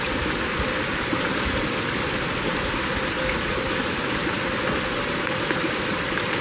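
Steady, even rushing hiss, with a few faint clicks late on.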